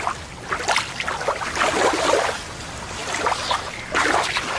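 Shallow water splashing and sloshing in irregular bursts as a small plastic dip net is swept through it to scoop up a toy shark.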